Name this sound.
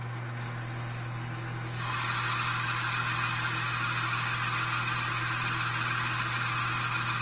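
lathe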